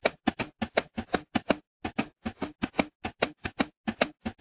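Enigma I cipher machine keyboard in the Virtual Enigma simulation being typed: a steady run of key clacks, about five a second, as the plaintext is encrypted letter by letter.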